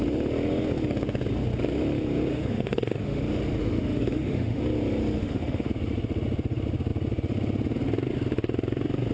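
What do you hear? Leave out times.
Suzuki enduro motorcycle's engine running under load, close up from the bike itself, the revs rising and falling constantly with the throttle over rough ground, along with clattering from the bike over the bumps.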